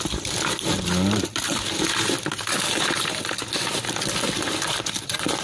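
Shell-on crayfish being mixed by hand with chopped seasoning and margarine: a dense, irregular clicking and rustling of shells and wet seasoning.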